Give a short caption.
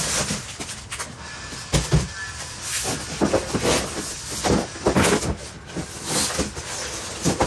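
Cardboard shipping carton being handled and lifted off the boxed product: irregular scraping, rustling and hollow knocks of cardboard.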